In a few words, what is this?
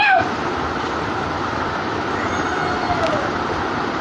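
cry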